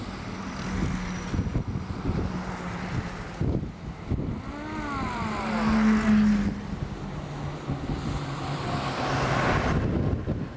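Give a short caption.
Engines of a column of WWII-era military jeeps and army trucks driving past one after another.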